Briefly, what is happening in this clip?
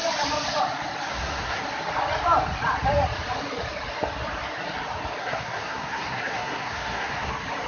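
Waterfall cascading over rocks.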